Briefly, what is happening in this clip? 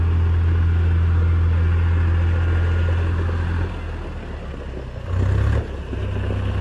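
Deutz-Allis 6250 tractor's air-cooled Deutz diesel engine running steadily as the tractor drives with its loader.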